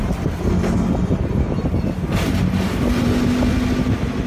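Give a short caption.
Aquarium filter running.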